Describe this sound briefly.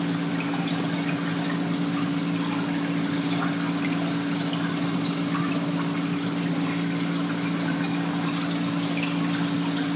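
Saltwater aquarium's water circulation running: a steady trickle and splash of moving water over a constant pump hum.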